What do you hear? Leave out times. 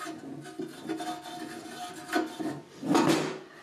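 Steel ammo can being cut and handled on a workbench: intermittent metallic knocks, taps and clanks with short quiet gaps.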